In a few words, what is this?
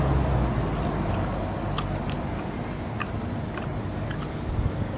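vehicle engine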